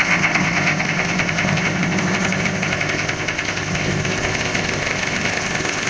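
Heavy dump truck's diesel engine running steadily with a knocking clatter while the tipper bed is raised and the sand load slides out. The engine note rises slightly about four and a half seconds in, then eases back near the end.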